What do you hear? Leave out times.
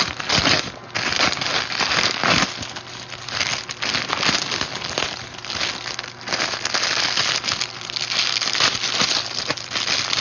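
Plastic bags crinkling and rustling as they are handled, with many sharp crackles throughout.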